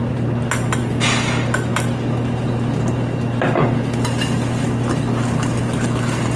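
A utensil stirring cake batter by hand in a glass mixing bowl, with a few light clinks against the bowl and a louder double clink about three and a half seconds in. A low steady hum lies underneath.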